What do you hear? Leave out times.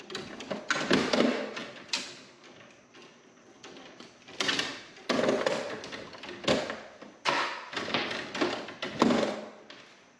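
Stiff electrical wires being pulled and routed by hand through an open breaker panel: three bursts of rustling, scraping and clicking of wire against the metal box and breakers, with quieter gaps between.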